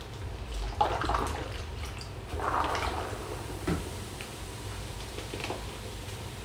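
Vinegar poured from a plastic bottle through a plastic funnel onto baking soda in a spray bottle, splashing and gurgling in two short spells, then a single knock about three and a half seconds in as the bottle is set down on the counter.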